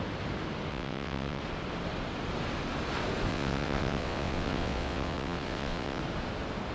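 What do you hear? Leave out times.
Ocean surf breaking and washing up a sandy beach.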